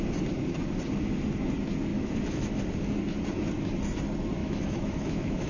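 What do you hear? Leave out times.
Claas Medion 340 combine harvester heard from inside its cab while harvesting maize: a loud, steady rumble of engine and threshing machinery, with a steady low hum and scattered light clicks and rattles.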